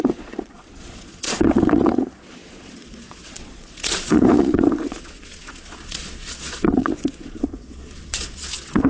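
Olive branches and leaves rustling and crackling close to the microphone as olives are stripped off by hand, in about six short bursts of a second or less.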